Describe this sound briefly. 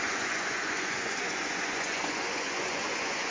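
Water gushing steadily through an open paddle in a canal lock gate and splashing into the lock chamber as the lock fills.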